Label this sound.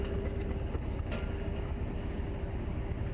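vehicle engine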